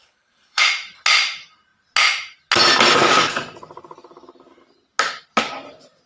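Hammer blows knocking the rotor shaft free from the end plate of a V-Guard 1 HP pump motor, done to reach its failed bearings. About seven sharp strikes. The loudest, near the middle, is followed by a ringing that dies away over about two seconds.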